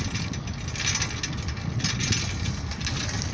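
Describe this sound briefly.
Steady road and traffic noise heard while moving along a street, with frequent small knocks and rattles.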